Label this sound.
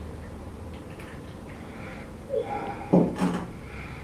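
glass flask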